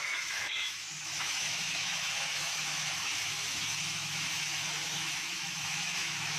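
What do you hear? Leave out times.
Raw minced chicken and onions sizzling steadily in hot oil in a frying pan as they are stirred and broken up with a silicone spatula.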